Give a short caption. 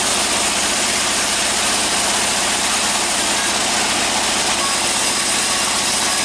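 Band sawmill machinery running steadily: a loud, continuous mechanical noise with no breaks.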